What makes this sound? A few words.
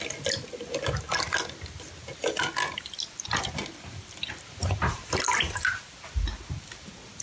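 water splashing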